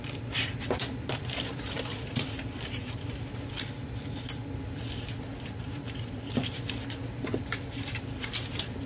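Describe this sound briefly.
Paper and craft tools being handled at a work table: scattered light clicks, taps and paper rustles.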